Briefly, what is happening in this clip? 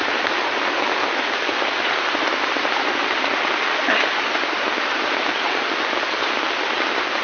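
Steady rain falling on leaves and wet ground, an even hiss with a few sharp ticks scattered through it.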